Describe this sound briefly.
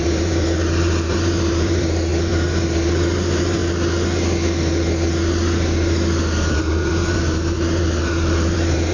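Heavy construction machine's diesel engine running at a steady speed, a constant low drone with no change in pitch or load.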